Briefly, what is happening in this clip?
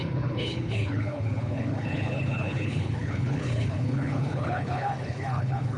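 A crowded street: many people's voices over a steady low hum of motorbike engines running.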